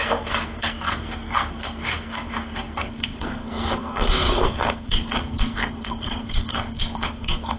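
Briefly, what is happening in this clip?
A person chewing a mouthful of braised hairtail and rice close to the microphone, with many small wet clicks and crunches coming in irregular clusters, over a steady low hum.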